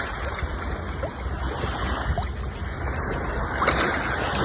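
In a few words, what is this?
water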